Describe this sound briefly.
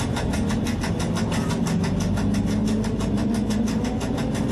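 Diesel railcar engine running steadily as the train travels, heard from the driver's cab, its engine note shifting up and down.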